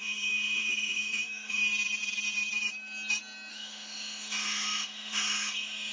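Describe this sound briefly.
Table saw running with a steady hum while thin wooden staves are pushed through the blade, the cutting noise coming and going in irregular rasps.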